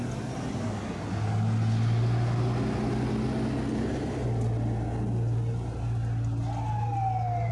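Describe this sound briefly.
Police siren.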